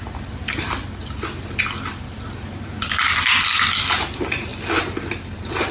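A person chewing a mouthful of fresh lettuce wrap: faint wet chewing at first, then a loud burst of crunching about two and a half seconds in that tails off over the next second.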